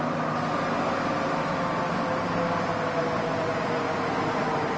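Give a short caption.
Santiago Metro NS16 train heard from inside the driver's cab, running between stations: a steady rolling noise with electric traction-motor whines that fall slowly in pitch as the train slows.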